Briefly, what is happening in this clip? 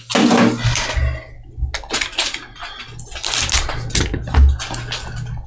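Sealed cardboard trading-card box being handled and its shrink-wrap slit with a plastic box cutter, making scattered clicks and light knocks.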